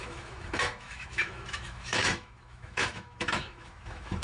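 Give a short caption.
Metal pan-support arms of a portable single-burner butane stove clicking and clanking as they are turned and set by hand, about half a dozen sharp knocks.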